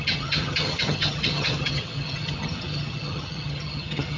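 A small animal, bird or gecko, calls a quick series of about eight sharp chirps, about four a second, fading away over the first two seconds. After that only a faint steady background hum remains.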